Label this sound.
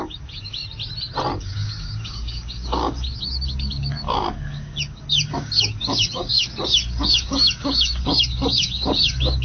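chicks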